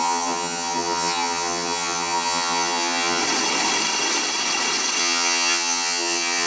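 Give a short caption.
Drill press drilling through a plywood template into steel plate. A few knocks come first.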